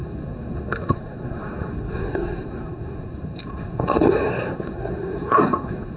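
Close-up eating sounds of a person taking food by hand: a wet mouthful taken about four seconds in, soft chewing, and a sharp click a moment later, the loudest sound.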